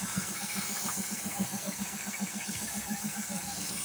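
Air spray gun hissing as it sprays white paint onto a car body panel, over a motor running in a steady low pulse about five to six beats a second.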